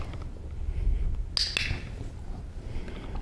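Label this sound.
clicker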